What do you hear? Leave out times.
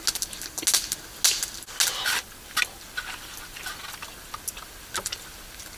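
Scattered sharp clicks and light taps of eating and handling food close to the microphone.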